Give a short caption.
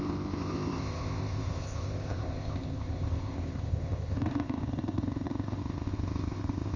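Yamaha YFZ450 sport ATV's single-cylinder four-stroke engine running hard while riding, its pitch climbing and falling off several times as the throttle is opened and closed.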